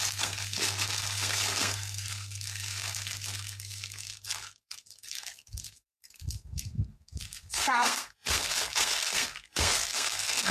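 Plastic bags around folded clothes crinkling and rustling as they are handled and opened, over a steady low hum that stops about four and a half seconds in. A few sharp knocks follow in the second half.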